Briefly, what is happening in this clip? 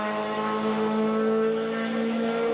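1988 ADA Group C race car's V8 engine slowing for a corner.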